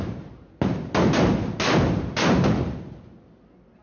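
Large firecrackers exploding in quick succession: a string of loud bangs roughly half a second apart, each trailing off, dying away about three seconds in.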